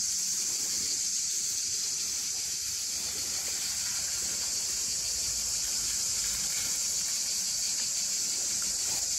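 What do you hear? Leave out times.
Chorus of cicadas: a continuous high-pitched shrill buzz without break.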